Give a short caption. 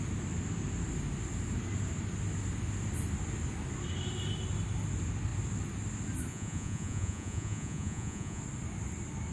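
Night insects, such as crickets, trilling in one continuous high tone over a low steady rumble.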